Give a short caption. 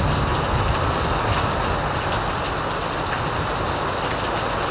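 Rain falling steadily, an even hiss that hardly changes.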